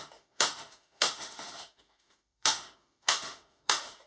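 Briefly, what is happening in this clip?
Hammer blows on the metal blades of a ceiling fan lying on a concrete floor.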